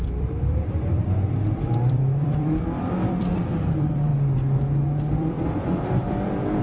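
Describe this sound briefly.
Mitsubishi Lancer Evolution X's turbocharged 2.0-litre four-cylinder running through a 3-inch cat-back exhaust while driving.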